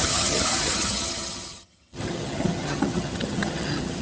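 Wood-Mizer EG200 board edger running as a board is fed through its saws: a loud, steady hiss that cuts off abruptly about halfway. After that comes a quieter, steady low machine rumble with a few light knocks.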